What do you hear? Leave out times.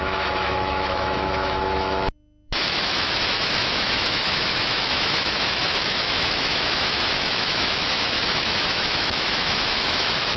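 Tractor and PZ MH 80 single-row forage harvester running steadily at working speed, chopping maize and blowing it into the trailer, with a steady machine whine over the engine.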